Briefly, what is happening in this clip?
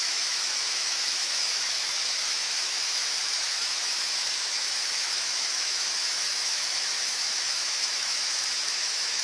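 Waterfall.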